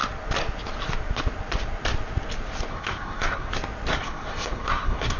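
A tarot deck being shuffled by hand: a steady run of quick card clicks and slaps, about three or four a second.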